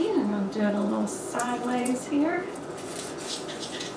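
A woman's voice making a few short, low sounds in the first half, over soft rustling of artificial foliage being handled on a grapevine wreath.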